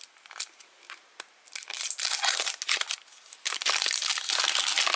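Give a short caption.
A small cardboard blind box is torn open at its tear strip, with a few sharp tearing ticks.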